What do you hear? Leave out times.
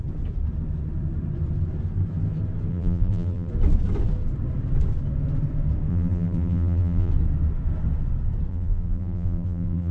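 Inside a moving taxi: steady low rumble of engine and tyres on the road, with the engine note slowly rising for a while as the car picks up speed.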